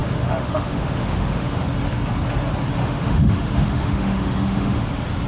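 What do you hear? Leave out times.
Low, steady hum of a car engine as a sedan reverses slowly, with wind rumbling on the microphone.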